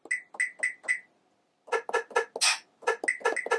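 Hand-percussion samples triggered by finger taps on the Akai MPC Touch's pads. There are four quick, evenly spaced pitched hits, a short pause, then a faster run of about a dozen hits, one of them noisier and splashier.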